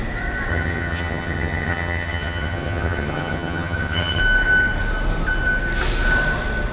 Minquan W. Rd. Station, Taipei City - In the MRT station hall
Taipei City, Taiwan, 5 December 2012